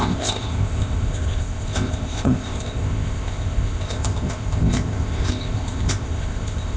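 A hand stirring the water inside a toilet cistern and rubbing its bottom: faint sloshing with scattered light clicks and taps.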